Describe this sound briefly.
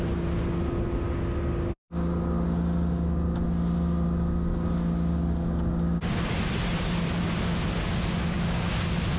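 Motorboat engine running steadily at cruising speed, with the rush of water and wind.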